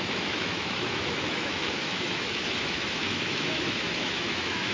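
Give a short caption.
Steady rushing noise of the kind falling or splashing water makes.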